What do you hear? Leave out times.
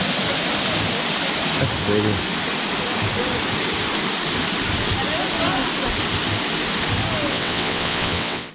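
Muffled underwater sloshing and bubbling heard through an action camera as a snorkeler swims.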